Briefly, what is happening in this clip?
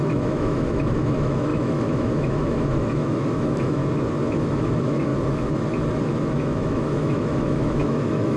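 Steady low rumble of a car cabin in traffic, the engine idling with the ventilation running, under a faint regular ticking.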